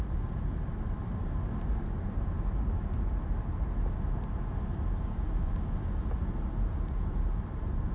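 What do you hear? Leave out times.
Steady road noise of a car cruising at motorway speed, heard from inside the cabin: a constant low rumble of tyres and engine.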